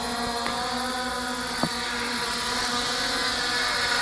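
MJX Bugs 5W quadcopter's brushless motors and propellers whirring steadily as it hovers and comes down to land by itself, failsafe return-to-home after its radio is switched off. It grows a little louder as it nears the ground, with one brief click about two seconds in.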